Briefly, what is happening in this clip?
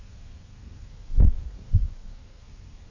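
A resting human heart heard through a stethoscope pressed to the chest.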